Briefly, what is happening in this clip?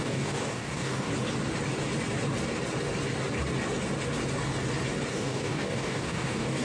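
Water from a tap running steadily into a bathtub, with a few small knocks and splashes.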